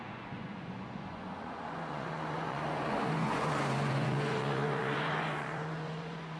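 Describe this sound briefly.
The 2021 BMW M3 Competition's twin-turbo 3.0-litre inline-six driving by.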